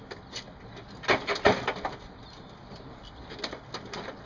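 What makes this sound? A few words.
air cutting tool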